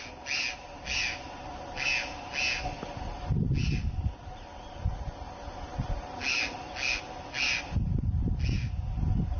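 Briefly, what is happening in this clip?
White-throated magpie-jay calling.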